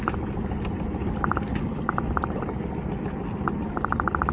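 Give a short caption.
Sea water sloshing against a small boat's hull, with a fishing reel clicking as line is wound in: a few scattered clicks.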